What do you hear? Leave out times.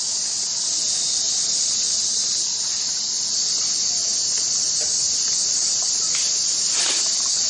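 A steady, high-pitched chorus of insects droning without a break.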